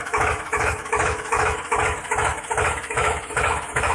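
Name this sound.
tractor engine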